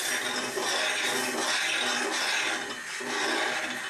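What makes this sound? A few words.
spoon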